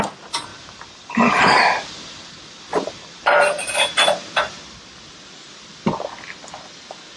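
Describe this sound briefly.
Steel sawmill band blade being uncoiled and handled: irregular metallic clinks, rattles and scrapes as the long steel band flexes and knocks.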